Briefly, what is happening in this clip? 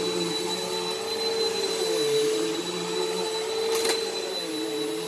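Bissell PowerForce Helix bagless upright vacuum switched on.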